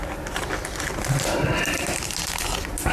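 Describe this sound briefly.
Handling of trading-card packs: crinkly rustling of a foil card-pack wrapper being picked from the box, with light clicks and taps of cards on a desk mat.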